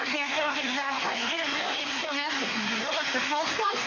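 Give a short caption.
NutriBullet Veggie Bullet electric food processor's motor running steadily with a constant hum while its shredding blade shreds cabbage fed down the chute.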